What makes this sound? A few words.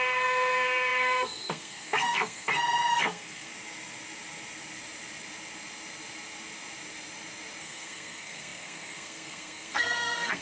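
buzzer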